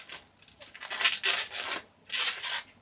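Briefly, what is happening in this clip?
Latex modelling balloons being rubbed and twisted by hand: irregular scratchy rubbing and squeaking of the latex.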